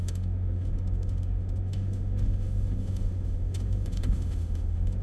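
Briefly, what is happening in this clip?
Car engine and tyre rumble heard from inside the cabin while driving slowly over a rough, icy track, with scattered light ticks throughout.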